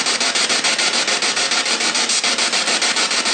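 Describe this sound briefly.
Radio-sweep ghost box (spirit box) static played through a small JBL portable speaker: a loud, steady hiss chopped into rapid even pulses as the receiver steps through stations.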